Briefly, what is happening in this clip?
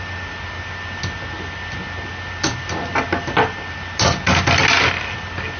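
Small plastic clicks as hands work the K'nex flick cannon.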